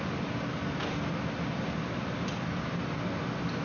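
Steady mechanical fan hum with a low drone running underneath, broken by a couple of faint clicks about one and two and a half seconds in.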